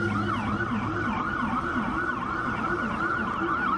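Ambulance siren, loud and steady, switching just after the start from a held tone to the fast up-and-down yelp, about three sweeps a second.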